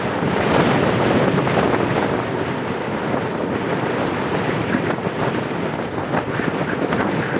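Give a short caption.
Wind rushing over the microphone and the rumble of wheels rolling fast on asphalt during a downhill longboard run.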